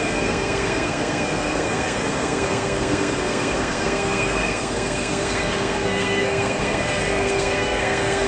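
Adult diaper production line and automatic bagger running: a steady mechanical whir of factory machinery, with a low hum that drops in and out every second or two and a thin high whine above it.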